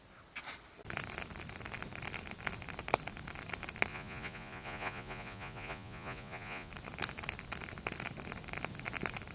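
Wood campfire crackling, starting about half a second in: a dense, irregular run of sharp pops and snaps over the steady hiss of the flames.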